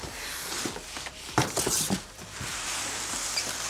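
Cardboard boxes being handled: a boxed PC case slid out of its cardboard shipping box, with scraping and a few knocks, loudest about one and a half seconds in.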